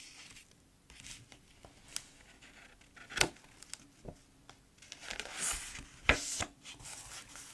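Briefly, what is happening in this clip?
Paper pages of a thick, collage-filled journal being turned and handled, rustling and crinkling, with a few sharper snaps of paper.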